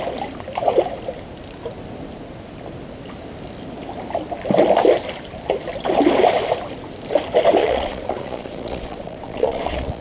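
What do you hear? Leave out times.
Hooked trout thrashing at the surface of a shallow creek, splashing in irregular bursts.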